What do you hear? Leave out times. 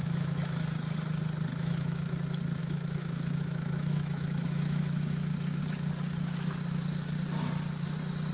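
1948 Martin 40 two-stroke outboard motor, freshly tuned up, running steadily in a test tank with its propeller churning the water.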